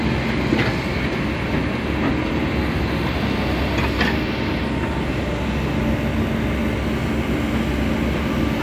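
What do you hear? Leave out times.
Komatsu hydraulic excavator running as it digs: a steady diesel engine and hydraulic rumble with a constant hum.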